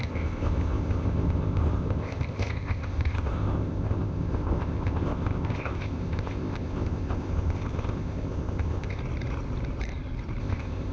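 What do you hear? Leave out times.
Wind buffeting the microphone of a bicycle-mounted GoPro while riding at speed: a loud, steady rumble.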